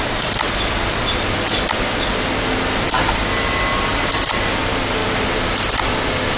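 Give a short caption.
Computer mouse clicking, faint.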